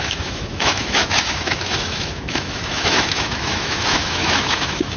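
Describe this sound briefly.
Dry leaf litter and twigs crunching and crackling under footsteps and grabbing hands, an uneven run of short crackles and rustles.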